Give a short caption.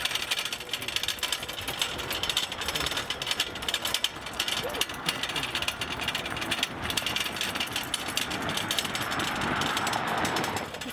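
Empty steel game cart rattling over a gravel road shoulder, its wheels clattering continuously with footsteps crunching alongside.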